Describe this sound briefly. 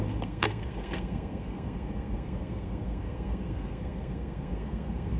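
Sheets of printed paper rustling and shuffling on a desk as pages are flipped, with a few short crisp rustles.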